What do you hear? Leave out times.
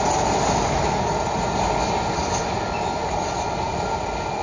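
Rear cars of a long freight train rolling away on the main line, steel wheels running on the rails.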